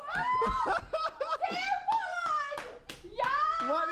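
Excited, high-pitched voices of young children and a woman, with hands clapping.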